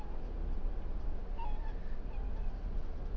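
Motorhome driving slowly, heard from inside the cab: a steady low rumble of engine and road noise.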